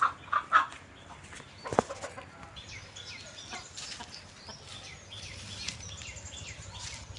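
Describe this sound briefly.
Domestic hen calling.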